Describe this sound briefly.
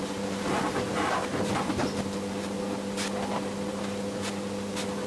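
Fineliner pen scratching on watercolour paper in short, irregular strokes with small taps, faint, over a steady low hum.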